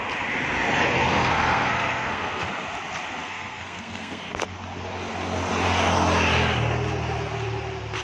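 Motor vehicles passing close by on a quiet road, one after another: a swell of traffic noise peaking about a second in, then a louder pass about six seconds in whose engine note drops as it goes by. A single sharp click about halfway through.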